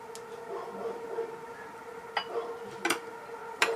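A few light clinks of a metal spoon against a small glass jar as it scoops, over a steady background hum.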